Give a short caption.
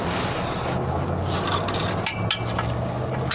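Torque wrench and socket working the clutch pressure plate bolts: light metallic clinks.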